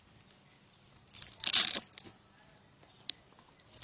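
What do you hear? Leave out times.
Handling noise on a body-worn camera.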